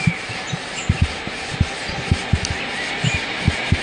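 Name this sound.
train horn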